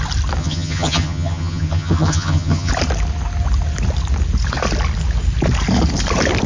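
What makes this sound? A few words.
rowboat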